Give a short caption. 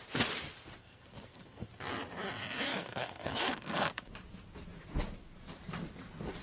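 A bag being packed: a zipper pulled in short rasps among the rustling and handling of clothes and bag fabric.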